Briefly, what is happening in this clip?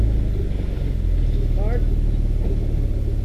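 Nissan Xterra's engine running low and steady as the truck crawls slowly over rocks.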